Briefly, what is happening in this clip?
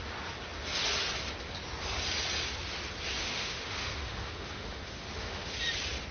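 Freight train cars rolling past.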